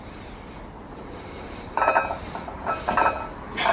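Steady room hiss, then from about two seconds in a loaded barbell clinks and rattles about once a second, a metallic ring with each rep of a warm-up chest press.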